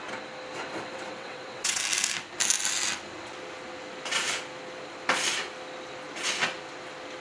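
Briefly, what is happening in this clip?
Angle grinder with a cut-off disc cutting galvanized sheet metal, its pitch wavering under load.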